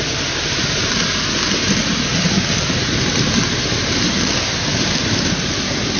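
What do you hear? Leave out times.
Microace N-gauge Keio 9000 series model train running on curved TOMIX plastic track.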